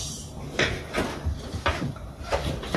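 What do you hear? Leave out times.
Kitchen knife cutting a bell pepper on a wooden cutting board.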